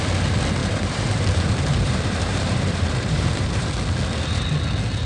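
Steady rushing noise inside a car cabin while driving in heavy rain: rain on the body and windscreen and tyres on the wet, flooded road, over a low rumble.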